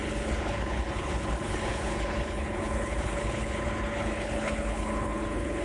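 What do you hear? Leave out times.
Steady mechanical hum of running machinery, with several steady tones over a low rumble, unchanging throughout.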